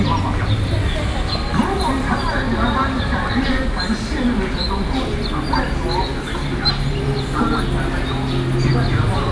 Ln., He 1st Rd., Zhongzheng Dist., Keelung City - Small roadway
Small roadway, In front of the temple, TV broadcast audio
Keelung City, Taiwan, 4 August 2016